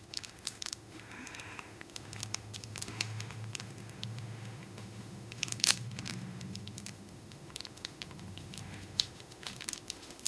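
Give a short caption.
Foil wrapper of a Pokémon trading card booster pack crinkling and tearing as it is torn open by hand.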